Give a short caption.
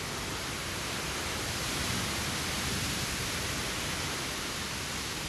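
Heavy rain pouring in a windstorm.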